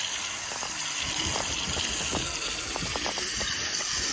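Small riser-mounted field sprinklers spraying water, a steady faint hiss, with a few light ticks in the middle.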